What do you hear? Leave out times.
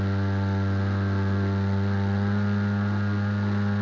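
Skywalker X8 RC aircraft's motor and propeller running at a steady pitch, heard from a camera on the aircraft's nose, with a hiss of rushing air over it.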